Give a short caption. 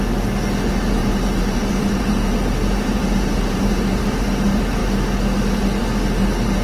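Steady low drone of ramp machinery around a parked Boeing 787-9 before pushback.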